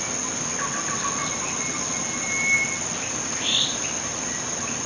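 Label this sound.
bird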